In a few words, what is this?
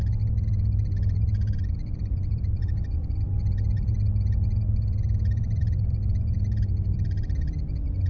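bus engine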